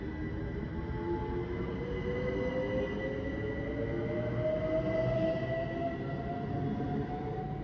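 Class 387 electric multiple unit pulling away, its traction motor whine rising steadily in pitch as it accelerates. A steady high whine sits above it and the running rumble of the train lies beneath, loudest about halfway through and fading toward the end.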